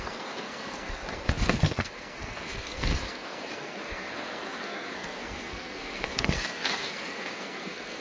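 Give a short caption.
Steady rushing of a river's flowing water.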